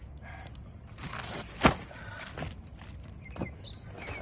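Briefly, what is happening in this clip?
Knocks from a large cardboard pressure-washer box being handled on pavement.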